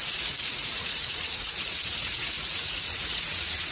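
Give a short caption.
Steady rain from a rainstorm, a constant hiss with many fine drop ticks.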